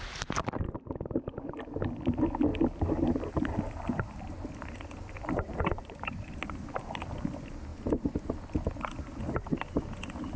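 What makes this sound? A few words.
underwater noise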